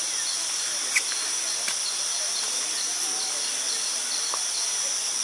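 Steady night chorus of crickets and other insects, with one high chirp pulsing about four times a second. A couple of sharp clicks come about a second in and again just under two seconds in.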